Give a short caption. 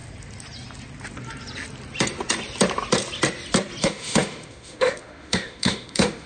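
Charcoal in a metal barbecue grill being worked with tongs.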